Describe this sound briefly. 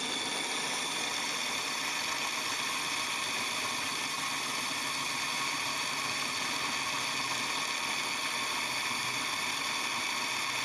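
Metal lathe running steadily while its cutting tool turns down a driveshaft tube, a continuous machine hum with high cutting tones.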